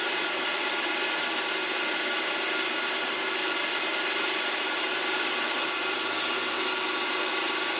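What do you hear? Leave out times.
Vertical milling machine running steadily at one speed while machining a small part, with an even machine hum made of several fixed pitches.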